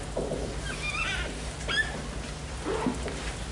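Dry-erase marker writing on a whiteboard: a few short, high squeaks as the strokes are drawn, with light taps of the marker against the board.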